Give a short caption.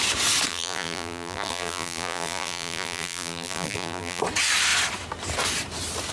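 Paper and cardstock pages of a handmade junk journal being handled and turned: rustling, with soft taps and clicks, and a few louder rustling sweeps as pages are turned.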